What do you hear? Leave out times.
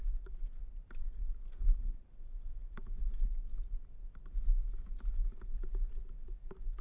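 Mountain bike descending a rocky dirt trail, heard from a helmet-mounted camera: a steady low rumble of wind and riding noise on the microphone, with frequent sharp clicks and rattling knocks as the bike goes over rocks and ruts.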